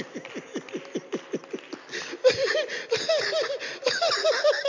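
People laughing at a joke. First come low, quick falling 'ha-ha' pulses, about five a second. From about two and a half seconds in, the laughing turns louder and higher-pitched.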